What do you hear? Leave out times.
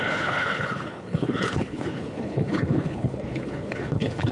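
A show-jumping horse cantering and jumping on grass turf, its hoofbeats thudding in sharp knocks early on, over a steady hum of crowd noise and background voices.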